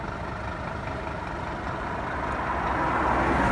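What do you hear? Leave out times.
Scania fire engine's diesel engine pulling away from the station.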